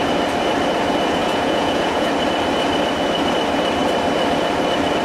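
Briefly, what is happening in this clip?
Class 20 diesel-electric locomotive's English Electric eight-cylinder diesel engine running loudly and steadily close by.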